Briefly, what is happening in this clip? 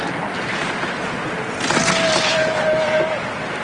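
Ski-course ambience at a giant slalom.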